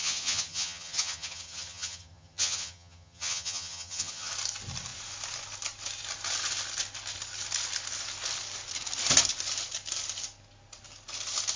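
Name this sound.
parchment paper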